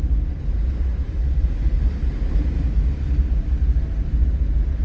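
Steady low rumble of wind buffeting the onboard camera's microphone, with no motor whine: the quadcopter's motors are stopped.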